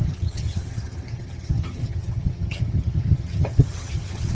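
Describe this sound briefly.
Wind buffeting the microphone.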